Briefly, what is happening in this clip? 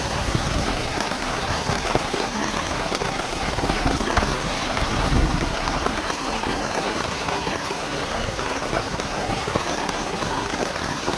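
Heavy rain falling steadily, an even hiss with no let-up.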